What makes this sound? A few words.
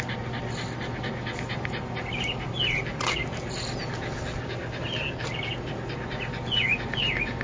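bird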